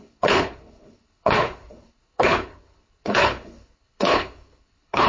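Joiner's mallet knocking a planing stop up through a workbench top, six sharp wooden knocks about a second apart as the stop's height is raised.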